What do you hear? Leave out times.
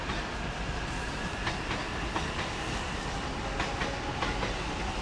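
Train running past on nearby tracks: a steady rumble with a faint whine sliding in pitch.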